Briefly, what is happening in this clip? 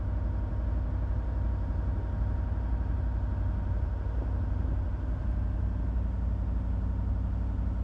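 Boat engine running steadily under way, a constant low drone, with water rushing past the hull.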